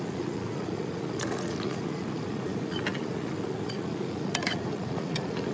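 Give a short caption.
Metal spoon stirring a thin dipping sauce in a ceramic bowl, with a handful of sharp clinks of the spoon against the bowl, over a steady low hum.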